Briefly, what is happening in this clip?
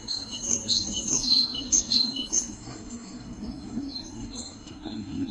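Small wild songbirds chirping and calling: many short high notes.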